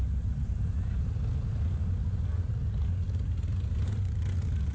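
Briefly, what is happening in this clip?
A long column of motorcycles, many of them cruisers, riding past at low speed: a steady, dense low engine drone, with individual bikes revving up and down as they pass.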